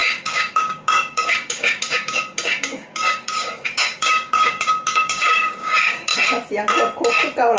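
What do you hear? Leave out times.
A metal spoon scraping and knocking against the inside of an unglazed clay mortar as papaya salad is scooped out onto a plate.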